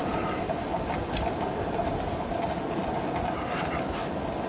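Round-point shovel digging into loose, dry sand and tossing shovelfuls onto a spoil pile: scraping and pattering sand, with a faint steady hum underneath.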